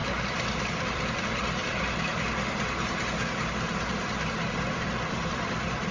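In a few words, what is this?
engine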